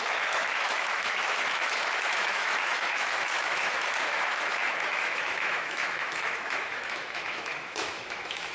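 Spectators applauding a table tennis point, starting suddenly and dying away over several seconds.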